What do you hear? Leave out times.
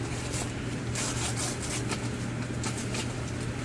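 Pembroke Welsh Corgi puppies scuffling and padding about on newspaper.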